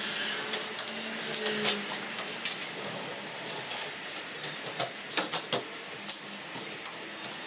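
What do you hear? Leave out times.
Rubber window seal being picked and pulled loose from a VW bus side window.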